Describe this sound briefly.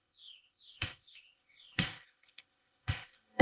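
About six sharp, irregular chopping strikes from a hand tool digging into the ground at the base of a bamboo clump.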